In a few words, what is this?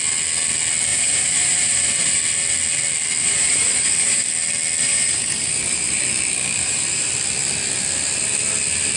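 steam engine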